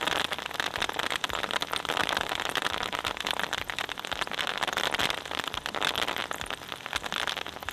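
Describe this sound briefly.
A dense, continuous crackle of bubble wrap bubbles popping as the cutters of a twin-shaft shredder tear through the sheet.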